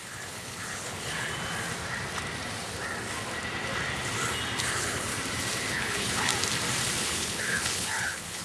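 Outdoor ambience: a steady hiss with scattered short bird calls and a few faint clicks.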